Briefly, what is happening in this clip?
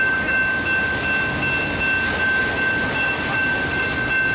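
Autorack freight cars of a passing train rolling by close up: a steady rumble and clatter of steel wheels on the rails, with a steady high-pitched tone over it.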